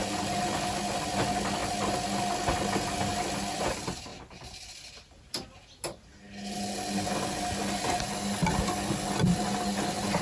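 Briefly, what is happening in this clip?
ATLANT 45Y82 front-loading washing machine in its main wash, the drum motor running with a steady hum as it tumbles the wet load.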